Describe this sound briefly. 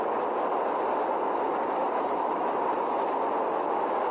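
Train running on the rails: a steady, unbroken rumble and rail noise that holds an even level throughout, with no horn and no change in pace.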